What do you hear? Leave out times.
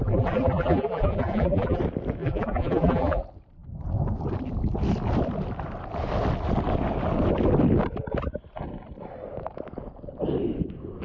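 Breaking wave and whitewater rushing and churning around an action camera in its waterproof housing, with wind and water buffeting the microphone.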